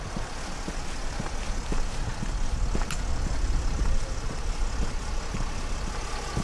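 Street ambience: footsteps on pavement at a walking pace of about two steps a second, over a steady low rumble of motor traffic, with one brief sharp click about two and a half seconds in.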